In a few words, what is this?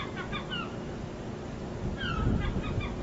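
bird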